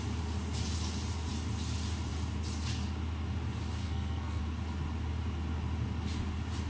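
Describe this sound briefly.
Wok of stir-fried vegetables and shrimp simmering in freshly added broth, a steady hiss over a constant low hum.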